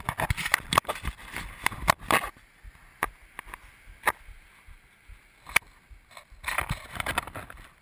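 Water splashing and sloshing right against the microphone, with irregular knocks and crackles coming in clusters.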